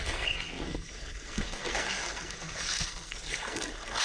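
Pond water sloshing and trickling, with scattered small knocks and a brief louder rush of noise near the end.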